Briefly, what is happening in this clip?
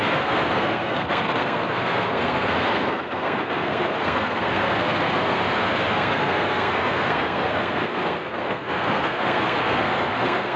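Loud, steady wind buffeting the microphone as it moves along at road speed, a rushing noise that never lets up.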